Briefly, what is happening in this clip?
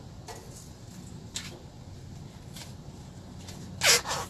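Adhesive tape being pulled off the roll and torn into strips to bind a prop's handle: a series of short, sharp ripping sounds.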